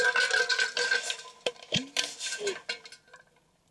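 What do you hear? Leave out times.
Drinking water from a water bottle close to the microphone.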